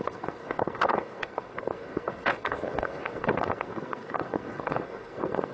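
Wind buffeting the microphone in irregular gusts, with many sharp, uneven bumps.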